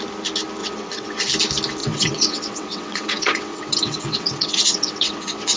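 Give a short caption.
Close-miked chewing of soft fruit jelly cake: wet, squishy mouth sounds and small irregular clicks and smacks, quiet and uneven.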